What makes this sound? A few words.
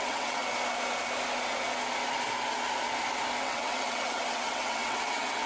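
hair dryer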